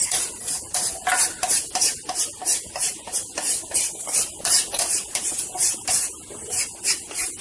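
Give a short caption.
Wood fire crackling under a steamer pot.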